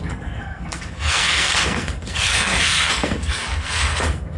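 Gloved hands rubbing a cloth shop rag, two stretches of scuffing, then a single sharp click of a small part near the end.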